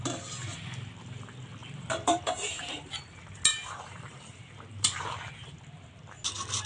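Steel ladle and spatula stirring a simmering fish and turnip curry in a steel karahi, clinking against the pan a handful of times, one clink ringing. Near the end a steady rasping scrape starts.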